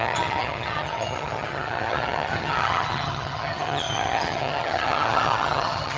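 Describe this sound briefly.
Basketball gym sound: a crowd and players chattering, with a basketball bouncing on the hardwood floor, echoing in the hall.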